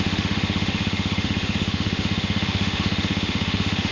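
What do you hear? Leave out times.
Off-road Yazoo riding mower's small engine running steadily while the mower is stuck in mud.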